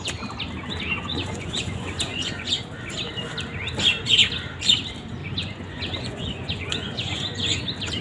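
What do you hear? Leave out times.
Small birds chirping and trilling continuously while house crows feed.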